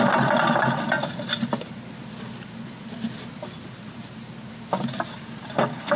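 Gerbil running in a plastic exercise wheel: a quick run of light pattering and clicking from paws and wheel that dies away after about two seconds. A few scattered taps come back near the end.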